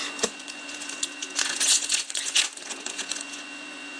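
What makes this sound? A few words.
card pack wrapper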